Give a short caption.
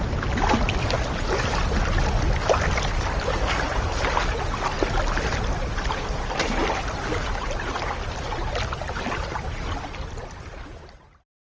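Small waves lapping and splashing among the boulders of a rocky lake shore.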